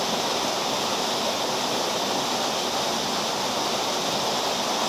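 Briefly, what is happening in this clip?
Steady, even rush of flowing stream water.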